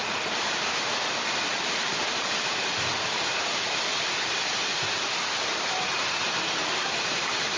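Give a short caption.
Steady rush of running water pouring from an outlet pipe into a polar bear enclosure's pool, with a faint steady high whine behind it.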